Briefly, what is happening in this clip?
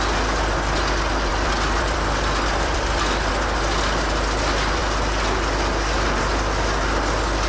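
An old hay bale elevator running steadily, its chain and slats clattering continuously as it carries small square bales up, with a tractor engine running under it.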